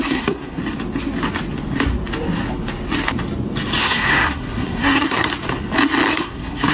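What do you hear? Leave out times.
Close-up crunching and chewing of packed freezer frost: sharp crunches as it is bitten.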